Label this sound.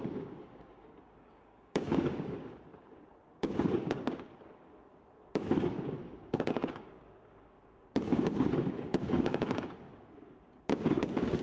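fireworks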